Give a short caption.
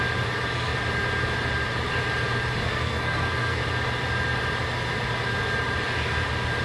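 Steady machine hum with several steady high tones over it, and a few faint clicks.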